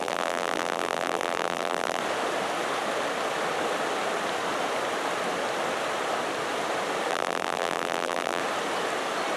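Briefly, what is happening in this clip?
Shallow rocky creek rushing over a riffle: a steady, even rush of water.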